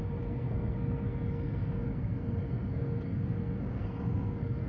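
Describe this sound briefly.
Steady cabin noise inside an Airbus A319 in flight: airflow and engine noise with a deep rumble and a few thin, steady whining tones over it.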